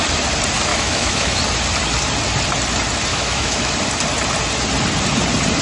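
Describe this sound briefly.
Steady rain falling, an even continuous hiss of drops on the ground and surrounding surfaces.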